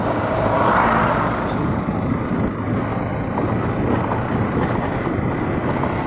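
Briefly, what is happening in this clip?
Motorcycle engine running at low speed on a rough dirt street, heard from the rider's seat with wind and road noise.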